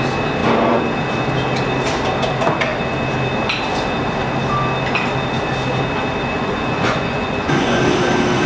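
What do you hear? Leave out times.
Busy coffee-shop background: a steady machine hum and murmur of indistinct voices, with scattered clinks.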